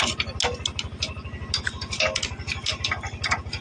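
Metal clicks and taps of a ring spanner and screwdriver working the rocker-arm adjusting screw and locknut while the valve tappet clearance of a power tiller diesel engine is set. The clicks are irregular, several a second, over a faint steady low pulsing hum.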